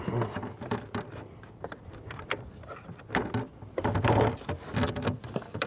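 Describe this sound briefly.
Irregular hard plastic clicks and knocks as a fish-finder display is handled and fitted onto its mount.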